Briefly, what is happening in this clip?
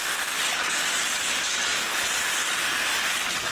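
Skis scraping and carving on steep, hard snow through a series of turns, with wind buffeting the GoPro's microphone.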